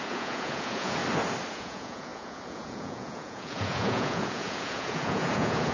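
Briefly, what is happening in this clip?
Ocean waves breaking on the shore.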